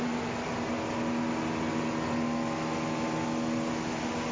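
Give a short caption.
Comexi F+ ten-colour flexographic printing press running at production speed, about 420 m/min: a loud, steady mechanical hum with several held tones over a constant rush of noise.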